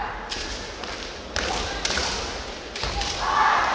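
Kendo bout: sharp cracks of bamboo shinai striking and stamping footwork on a wooden floor, about three in all, with the fencers' kiai shouts, the loudest and longest near the end as one fencer lunges in to strike.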